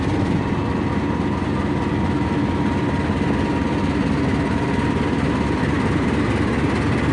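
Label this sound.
locomotive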